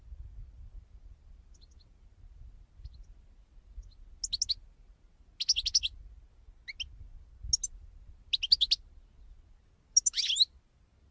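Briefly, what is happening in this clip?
European goldfinch singing high-pitched twittering phrases.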